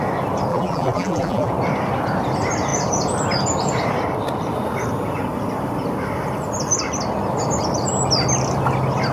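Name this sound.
songbird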